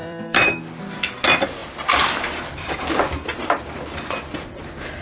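Ceramic plates being set down on a kitchen counter: two sharp clinks about a second apart, then lighter clinks and handling noise.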